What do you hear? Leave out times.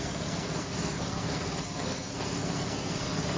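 Hammer mill running steadily under its small single-cylinder diesel engine while crushing glass bottles into powder: an even, loud machine drone with a hiss of grinding glass over the top.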